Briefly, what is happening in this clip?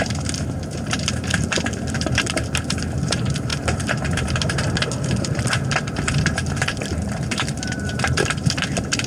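Underwater reef ambience: a steady low rush of water with a dense, irregular crackle of small clicks throughout.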